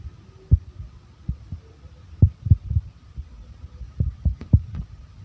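Handling noise on a handheld phone microphone: irregular dull low thumps and bumps as the phone is moved and touched, the loudest about halfway through and a quick run of them near the end, over a faint steady high tone.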